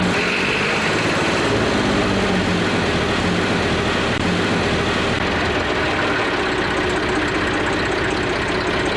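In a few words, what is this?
tractor engine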